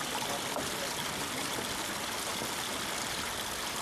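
Water pouring steadily from a plastic pipe outlet into a channel, with one sharp click a little under a second in.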